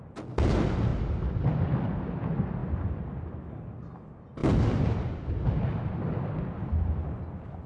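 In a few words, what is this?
salute cannon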